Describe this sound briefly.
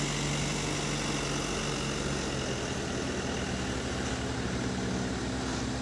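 Diesel engines of a line of light sand dump trucks, a Hino Dutro among them, running along a gravel road, growing louder as the trucks come near.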